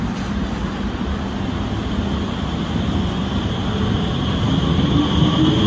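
Alstom Movia R151 metro train running over a steady low rumble, growing louder. In the last two seconds or so its traction-motor whine comes in, rising slightly in pitch.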